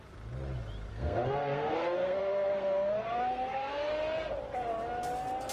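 A car engine rumbling low, then accelerating from about a second in, its pitch climbing steadily, with a brief dip in pitch near the end before it runs on at a high, steady pitch.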